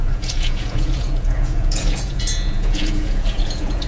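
A steel spoon scooping wet, soaked moong dal out of a glass bowl and tipping it into a steel mixer-grinder jar: irregular scrapes, clinks and wet drips, over a steady low hum.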